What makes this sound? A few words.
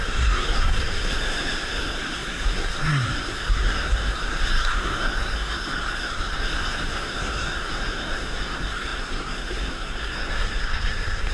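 surf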